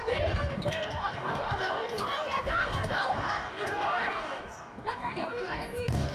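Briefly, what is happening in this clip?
Volleyball rally on an indoor court: players' calls and crowd voices over short ball contacts.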